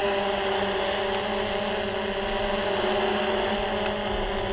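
Small DJI Mavic quadcopter hovering about 10 m overhead: a steady propeller hum with a high hiss above it.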